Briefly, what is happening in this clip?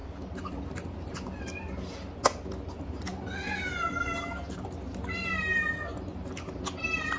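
Hand-eating of rice and chicken curry: sharp wet mouth clicks and smacks.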